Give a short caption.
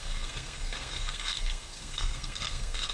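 Low, uneven wind rumble on the microphone, with scattered light clicks and rustles of small things being handled.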